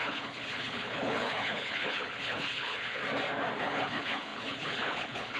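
Hose-type dog blow dryer blowing a steady rush of air onto a wet dog's coat, the hiss wavering a little as the nozzle moves over the fur.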